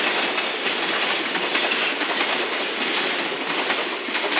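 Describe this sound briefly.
Freight train of container flatcars passing slowly, wheels clicking over the rail joints with a steady rolling rumble.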